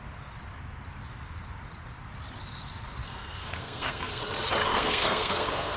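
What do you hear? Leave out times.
Arrma Fury 2WD short course RC truck driving over grass and dirt.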